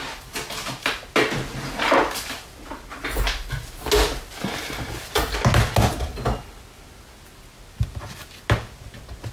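A stamp being tapped on a black ink pad and pressed onto paper on a tabletop: a series of light taps, knocks and rustles, the loudest about four and six seconds in, then two short knocks near the end.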